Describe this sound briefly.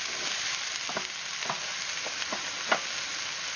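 Diced onion and red pepper sizzling in an oiled frying pan on a wood-burning stove, a steady hiss that starts as the vegetables hit the hot pan, with scattered pops and the knock of a wooden spoon stirring.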